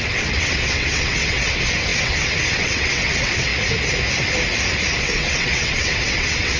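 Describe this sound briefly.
Night insects, crickets among them, chirping in a steady, unbroken chorus.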